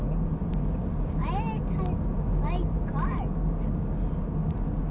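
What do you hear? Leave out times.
Steady low rumble of road and engine noise heard inside a car's cabin while cruising at expressway speed, with scattered quiet voices on top.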